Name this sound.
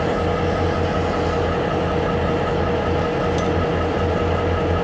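diesel locomotive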